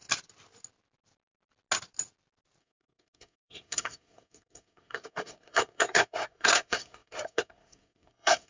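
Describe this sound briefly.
Scattered sharp plastic clicks and clattering knocks as an old stereo cassette player's deck is handled: a cassette put into the tape well, the piano-key buttons touched and the plastic front panel fitted, with silent gaps between the clicks.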